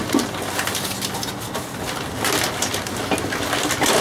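Metal knocks and clunks from a VW Passat manual gearbox casing being handled and lifted off its gear shafts, with a sharp metallic knock about four seconds in that starts to ring.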